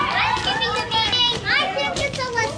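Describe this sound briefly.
Several children's high-pitched voices calling out over one another as they play, with no pause.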